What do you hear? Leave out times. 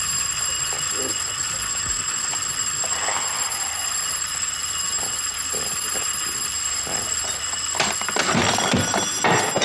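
Bedside alarm clock's bell ringing steadily.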